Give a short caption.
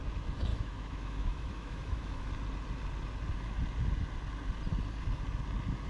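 Wind buffeting the microphone.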